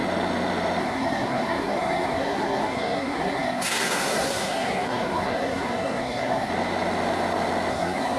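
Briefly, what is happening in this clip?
NJ Transit commuter train of Comet coaches: a steady rumble and hum from the rail cars that slowly fades.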